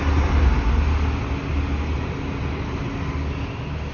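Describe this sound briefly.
Irish Rail diesel multiple-unit train running across a steel girder bridge, a low rumble with a steady engine hum that fades as the train moves away.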